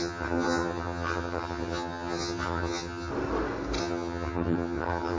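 Small kitchen knife slicing through a peeled cucumber held in the hand, a short crisp cut every half second or so.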